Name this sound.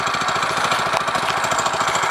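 minibike engine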